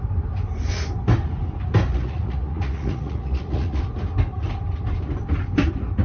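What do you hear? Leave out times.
Heathrow ULTra pod, a small battery-electric rubber-tyred vehicle, running along its guideway, heard inside the cabin: a steady low rumble with a faint steady whine, broken by occasional knocks and rattles.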